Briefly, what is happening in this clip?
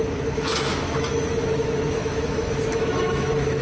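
Large dairy-barn circulation fans running with a steady hum.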